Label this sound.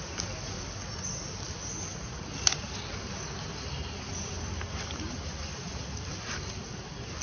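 ambient noise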